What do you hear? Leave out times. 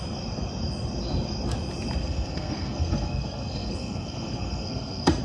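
Torque wrench slowly turning the pressing screw of a Kuntech KT-3209 timing-chain rivet tool on a double-row timing chain, tightening toward the torque setting: a few isolated sharp clicks, about three, over low shop noise and a faint steady high-pitched whine.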